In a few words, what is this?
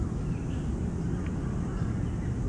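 outdoor ambience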